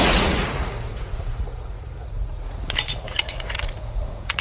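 A .308 Winchester rifle shot from a CVA Cascade bolt-action rifle, its report dying away over about a second. About three seconds in, a quick run of sharp metallic clicks as the bolt is worked to chamber the next round.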